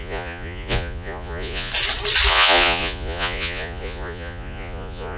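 Trading cards being handled and flipped through by hand: faint scattered clicks, and a louder rustling slide of cards across each other about a second in that lasts about a second.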